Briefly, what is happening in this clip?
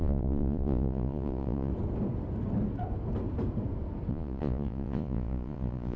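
Narrow-gauge heritage train carriage running along the track, heard from inside: a loud, steady rumble of wheels on rail with frequent irregular clicks and rattles from the wooden carriage.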